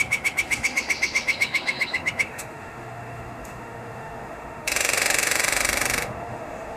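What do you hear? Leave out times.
A woodpecker on a metal chimney cap.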